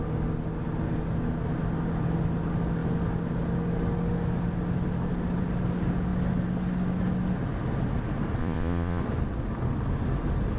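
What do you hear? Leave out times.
A BMW 118i's four-cylinder petrol engine running hard, heard from inside the cabin over heavy road and tyre rumble while lapping a circuit.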